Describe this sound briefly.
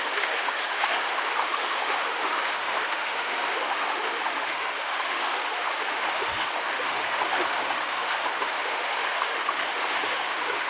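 A small, shallow creek running over rocks and gravel, a steady rush of water.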